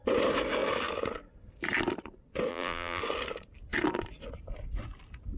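Dry dumbbell-shaped carp bait pellets poured into a plastic bucket onto sweetcorn, in three short bursts of rattling. A few stray pellets tick down around four to five seconds in.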